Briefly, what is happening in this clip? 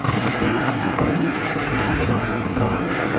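Thunder.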